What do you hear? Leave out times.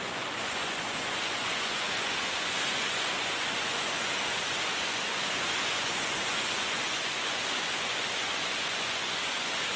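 Portable sandblaster blasting abrasive through its hand nozzle onto a metal part: a loud, steady hiss of compressed air and grit.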